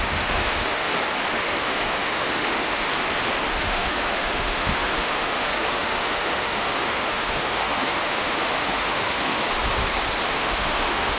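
Shallow river running over a stony bed: a steady, even rush of water.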